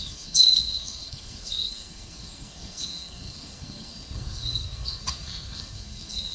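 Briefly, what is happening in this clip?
Small birds chirping and calling again and again in the woods.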